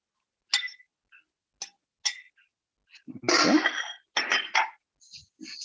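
A serving utensil clinking against a stainless pan and a ceramic bowl as noodles are served, a few sharp separate clicks, then a louder, longer burst about three and a half seconds in and two sharp knocks soon after.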